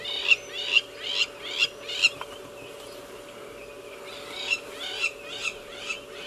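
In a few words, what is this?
lapwing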